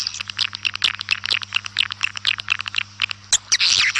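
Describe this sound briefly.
Swiftlets' outdoor flock-calling chatter: a dense, fast stream of high twittering calls, the kind of recording played to lure swiftlets to a nesting house.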